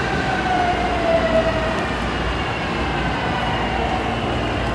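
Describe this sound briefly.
Seoul Subway Line 5 electric train pulling in and braking to a stop alongside the platform, heard through the platform screen doors.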